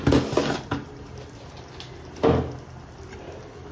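Steel ladle knocking against the metal kadhai as thick pav bhaji is stirred: a quick run of sharp knocks in the first second, then one more about two and a half seconds in.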